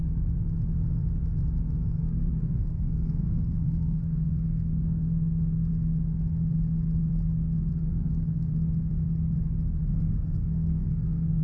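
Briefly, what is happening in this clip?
Airbus A350-900 cabin noise while taxiing, its Rolls-Royce Trent XWB engines heard from inside the cabin: a steady low rumble with a strong steady hum and a faint higher tone above it.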